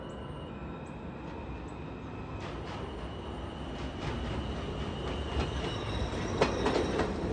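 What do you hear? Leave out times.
New York City subway train passing through an elevated station: wheels clacking over rail joints with high-pitched wheel squeal.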